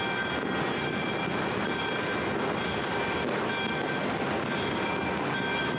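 Dense, continuous rumble and crackle of many fireworks going off across a city, with a high pitched tone that keeps coming and going on top.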